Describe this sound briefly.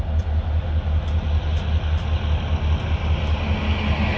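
Semi-truck driving past, its engine and tyres swelling to a peak and fading, over a low, steady, rhythmic engine throb.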